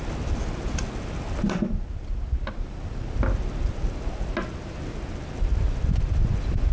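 Sharp clicks and knocks from a hand-operated shotgun shell reloading tool and plastic shell cases being handled, about six separate clicks with the loudest a little under one and a half seconds in, and duller thumps near the end.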